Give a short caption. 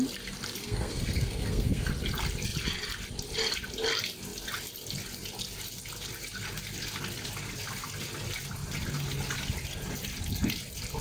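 Water stuck in a clogged washing machine pouring out of its opened drain valve and splashing onto a tiled floor. It runs steadily.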